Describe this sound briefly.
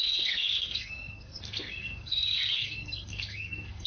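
Tailorbird lure recording.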